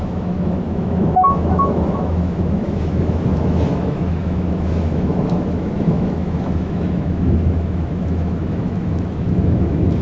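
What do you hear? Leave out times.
A steady low rumbling ambience, of the kind PANN files as distant thunder and rain, with scattered small knocks and rustles.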